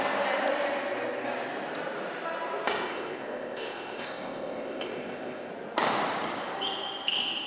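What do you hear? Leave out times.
Badminton rallies in a large hall: sharp racket hits on the shuttlecock and short high shoe squeaks on the wooden floor, echoing, over the voices of players and people around the court.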